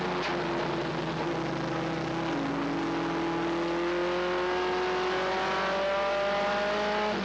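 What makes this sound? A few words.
race truck engine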